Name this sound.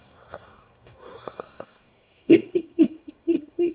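microwave oven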